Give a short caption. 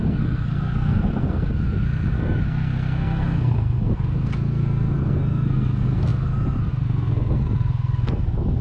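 A small motorcycle engine runs steadily as the bike rides over a bumpy dirt track, with scattered knocks and rattles.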